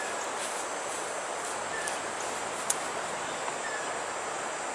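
Outdoor riverside ambience: an even, steady rushing hiss with a faint short bird chirp repeating about every two seconds, and a small tick about three seconds in.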